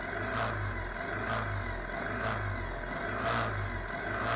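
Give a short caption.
Kart-cross buggy engines of the 602 cc class idling on the starting grid, with repeated short throttle blips.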